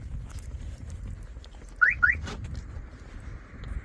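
Car alarm giving two quick rising chirps about two seconds in, the signal of the doors being unlocked by remote, over low wind rumble on the microphone.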